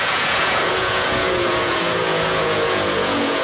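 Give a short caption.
A supercharged 3.7-litre V6 in a 2011 Mustang, with long-tube headers and a Borla exhaust, runs on a chassis dyno.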